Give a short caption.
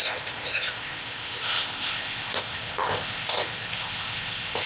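Diced pork belly sizzling in hot fat in a metal wok. A metal spatula stirs and turns it, scraping and clinking against the pan at irregular intervals.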